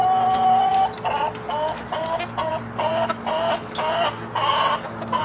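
Hens clucking while they peck at food. One drawn-out call comes first, then a quick run of short, evenly spaced clucks.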